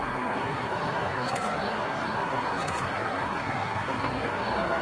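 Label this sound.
jet airliner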